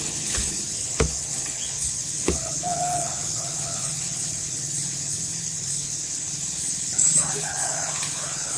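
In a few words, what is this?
rooster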